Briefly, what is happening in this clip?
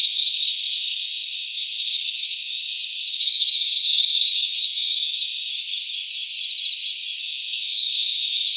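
Chorus of night-singing insects such as crickets.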